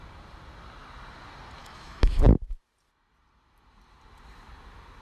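Steady wind and movement noise on a moving camera's microphone, broken about two seconds in by one very loud half-second thump, then about a second of dead silence before the noise fades back in.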